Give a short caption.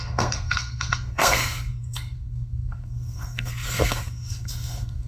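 Small plastic fidget toys being handled: scattered light clicks and rustles.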